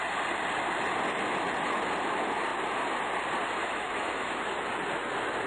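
Steady rushing wash of sea surf, swelling a little about half a second in and then holding even.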